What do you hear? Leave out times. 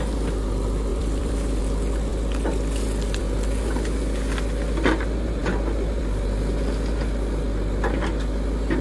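Diesel engine of a JCB 3DX backhoe loader running steadily under load as its backhoe digs, with scattered sharp knocks and clanks as the bucket works the stony ground.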